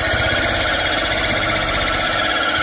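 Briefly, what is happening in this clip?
Electric hand mixer running steadily, its twin beaters whirring through cake batter in a bowl.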